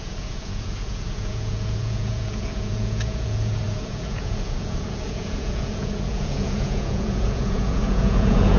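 Low street-traffic rumble, then a pickup truck's engine and tyres growing louder as it drives past close by, loudest near the end and fading as it pulls away.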